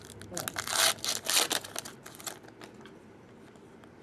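Foil trading-card pack wrapper being torn open and crinkled, a run of short crackly rips and rustles that dies down to quieter handling after about two and a half seconds.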